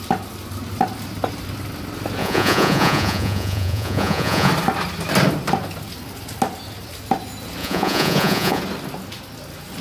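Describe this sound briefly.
A heavy butcher's cleaver chopping beef on a round wooden chopping block.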